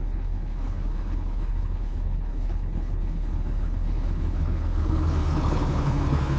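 Box truck running, heard from inside the cab: a steady low engine rumble that grows a little louder about four and a half seconds in.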